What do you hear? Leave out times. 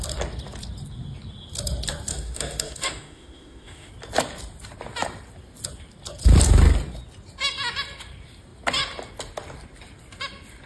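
Zebra finches giving short nasal calls now and then.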